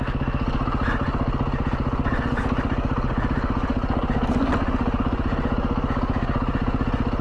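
Beta 350 RR four-stroke single-cylinder dirt bike engine running steadily under way, its note lifting briefly about halfway through.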